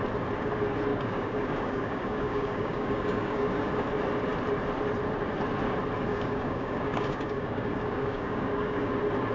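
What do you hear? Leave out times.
Bicycle tyres rolling steadily on asphalt, heard as constant road noise with a steady hum under it.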